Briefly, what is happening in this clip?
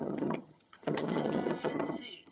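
A metal in-water install tool being slid along the plastic floating dock.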